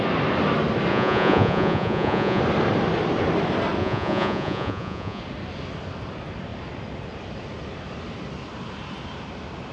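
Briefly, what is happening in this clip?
Jet engine noise from an Airbus A350-900's Rolls-Royce Trent XWB turbofans as the airliner taxis at low power.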